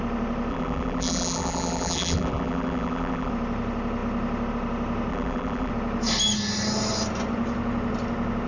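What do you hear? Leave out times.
Ford 550 backhoe's diesel engine running at a steady speed, with four short bursts of hiss over it.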